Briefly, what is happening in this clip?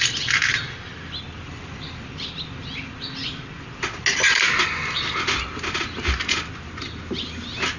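A .22 Hatsan 95 Vortex gas-piston break-barrel air rifle being cocked and loaded between shots. A string of sharp clicks and rattles comes as the barrel is broken open and cocked.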